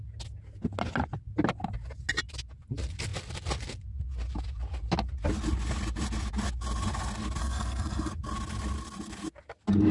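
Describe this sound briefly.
Scattered clicks and light scraping of workshop handling.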